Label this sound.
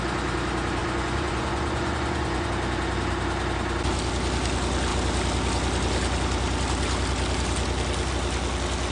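boat engine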